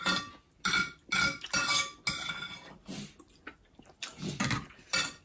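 Spoon clinking against a bowl of porridge while eating: a series of sharp, briefly ringing clinks, with a lull in the middle.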